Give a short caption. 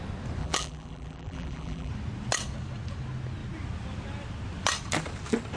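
Softball bat hitting the ball again and again in batting practice.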